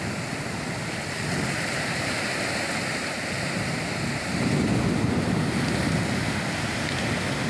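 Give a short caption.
Small sea waves breaking and washing up over a shallow beach.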